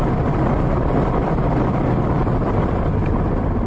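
Steady driving noise of a car heard from behind its windscreen: an even rumble of engine, tyres and wind, with no distinct impacts.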